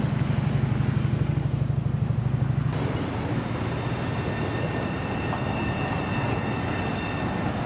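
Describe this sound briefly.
Milan trams running on street track, with wheel and rail rumble throughout.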